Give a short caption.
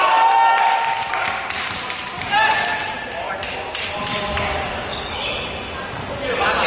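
Basketball bouncing on a hardwood gym floor during play, with players' voices calling out throughout.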